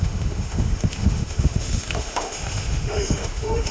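Canyon Grail gravel bike rolling over a rough dirt trail, heard from a handlebar-mounted camera as a dense, uneven low rumble with jolts and rattles, plus wind on the microphone. A voice speaks faintly over it in the second half.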